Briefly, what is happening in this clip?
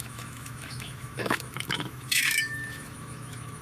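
Cleaver and knife chopping and tapping through a paddlefish on a wooden chopping block.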